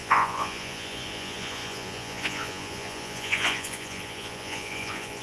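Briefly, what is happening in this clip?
Spatula stirring watery paneer gravy in a kadai, a wet churning with a few short scrapes against the pan.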